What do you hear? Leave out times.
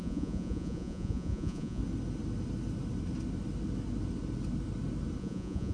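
Steady cabin noise aboard a Boeing 737-700 in flight: a low, even rumble of its CFM56 jet engines and rushing air, with faint steady tones riding above it.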